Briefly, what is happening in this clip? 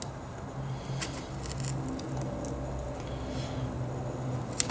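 Scattered small clicks and scrapes of a thin pry tool and fingers working cracked iPad 2 digitizer glass and its adhesive tape off the frame, over a steady low hum.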